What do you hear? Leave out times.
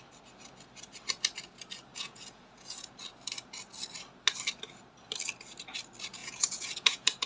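Dotting tool's metal tip scraping pressed makeup powder out of a plastic palette pan.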